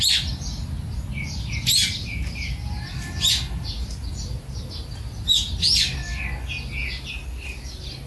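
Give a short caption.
Eurasian tree sparrows chirping.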